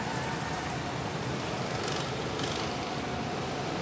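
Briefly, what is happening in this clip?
Steady rushing noise.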